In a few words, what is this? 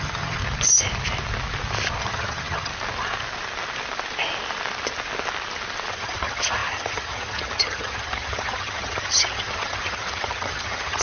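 rain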